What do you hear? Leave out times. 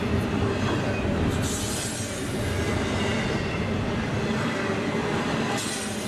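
Double-stack container well cars of a fast freight train rolling past close by: a steady loud rumble and rattle of steel wheels on rail, with brief high-pitched wheel squeals several times.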